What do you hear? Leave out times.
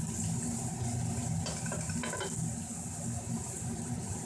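Sliced onions sizzling in hot cooking oil in a stainless steel pot, fried to a deep golden brown, while a wooden spoon stirs them.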